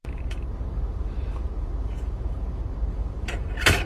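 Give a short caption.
Steady low rumble of a moving car heard from inside the cabin, with a few sharp knocks and rattles from the wire door of a plastic pet carrier.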